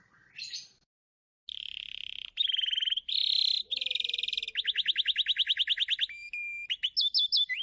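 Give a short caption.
Cucak ijo (green leafbird) singing a varied run of trills, rapid repeated notes and short whistled slurs.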